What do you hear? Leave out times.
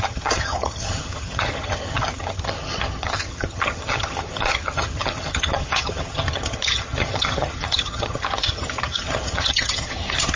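Close-miked eating: biting and chewing tandoori chicken and biryani.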